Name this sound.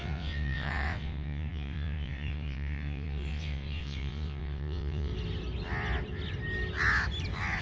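bird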